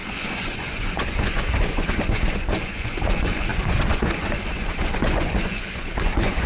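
Mountain bike rolling fast down a dirt singletrack, heard from on the bike: a steady rumble of the tyres on the dirt with irregular sharp clacks and rattles as the bike jolts over bumps.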